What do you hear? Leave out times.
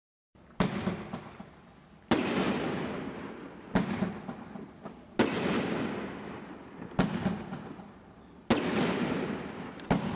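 Mad OX 'Watermelon Moonshine' 7-shot fireworks cake firing.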